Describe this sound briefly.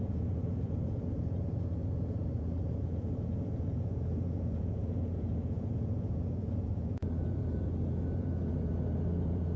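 Steady cabin drone of an airliner in flight, heard from a window seat, with a strong low hum.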